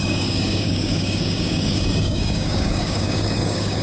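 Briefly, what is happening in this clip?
Steady loud hum of jet aircraft on the airport apron, with a constant low drone under high, even turbine whines.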